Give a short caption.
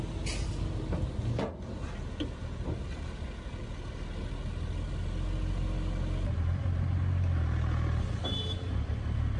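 Heavy diesel earthmoving machinery running with a deep engine rumble, broken by a few sharp metallic clanks.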